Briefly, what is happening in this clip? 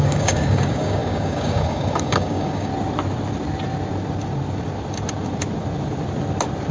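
Plastic seat trim and height-adjuster parts being handled and fitted.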